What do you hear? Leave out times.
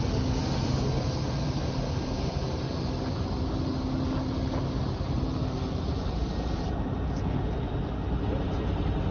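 Diesel engine of a semi tractor running steadily at low speed as it pulls a refrigerated trailer away.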